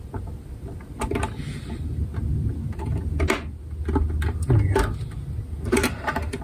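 Scattered sharp clicks and light scrapes of a thin metal blade being worked against a mandolin's wooden top and binding, the loudest about three and a half and five seconds in, over a low steady hum.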